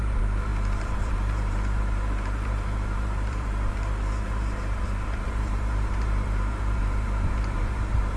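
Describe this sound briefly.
Steady low hum with hiss from the recording background, with a few faint clicks.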